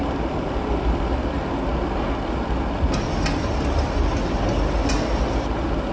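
Chef's knife cutting a red onion on a plastic cutting board: a short run of sharp taps, about two to three a second, between about two and a half and five and a half seconds in, over a steady low rumble.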